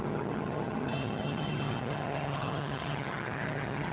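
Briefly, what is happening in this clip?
Street traffic, mostly motorbikes, running and passing by continuously, with several louder passes as vehicles go by close.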